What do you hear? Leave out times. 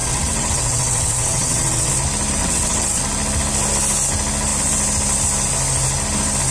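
Bench-mounted electric motor spinning an abrasive sanding drum, a steady hum with a high hissing grind as the edge of a leather insole is pressed against it and roughed.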